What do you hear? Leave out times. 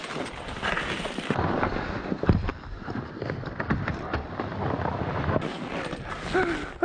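Skis scraping and sliding through deep, uneven snow, with crunching and irregular knocks.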